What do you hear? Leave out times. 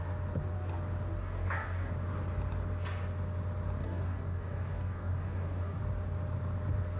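Steady low electrical hum of the recording setup, with a few soft computer-mouse clicks.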